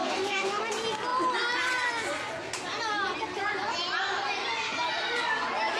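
Several children's voices chattering and calling out over one another, high-pitched and unbroken.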